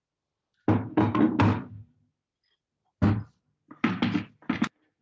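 Knocks and thunks of kitchen containers being handled and set down on a counter, in several short groups that each cut off sharply.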